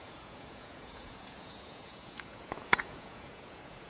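A high, steady insect trill that stops abruptly about two and a half seconds in, followed by a few sharp clicks near the three-second mark.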